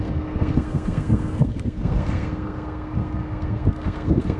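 Steady low hum of a passing inland motor cargo ship's engine, with gusts of wind buffeting the microphone over it.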